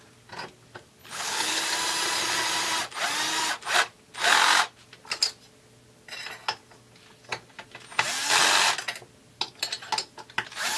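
Power drill/driver on a light torque setting running the cylinder head bolts of a Husqvarna 350 chainsaw down in several short bursts. The motor spins up and winds down each time; the first run, about a second in, is the longest, and small clicks fall between the runs.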